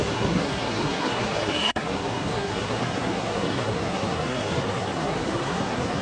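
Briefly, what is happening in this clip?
Floodwater rushing through the open crest gates of the Srisailam Dam spillway: a steady, even rushing noise.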